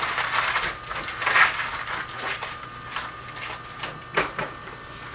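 A few light knocks and clicks of cups and dishes being handled on a kitchen table, over quiet room tone.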